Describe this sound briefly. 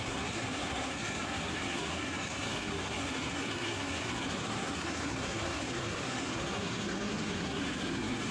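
A large engine running steadily at idle.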